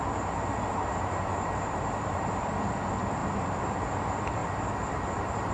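Steady insect chorus, a constant high trill, over an even background hum, with no distinct alarm beeps.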